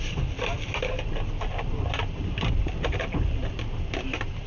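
Passenger train running, a steady low rumble heard from inside the carriage, with a run of irregular sharp clicks and taps close by.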